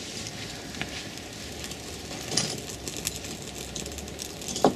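Small freshly lit fire of split kindling and birch bark crackling softly, with scattered ticks and a couple of louder pops, over a steady hiss of light rain.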